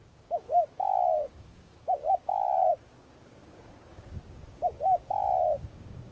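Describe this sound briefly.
Spotted dove cooing.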